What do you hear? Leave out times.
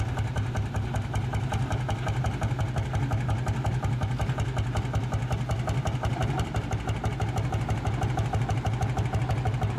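Lanz Bulldog tractor's single-cylinder hot-bulb two-stroke engine running at low revs with a steady, rapid, even beat as it drives slowly on steel wheels.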